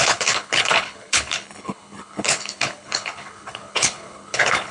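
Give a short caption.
Makeup containers and tools being handled and rummaged through: irregular clicks, taps and clatter of small items knocking together.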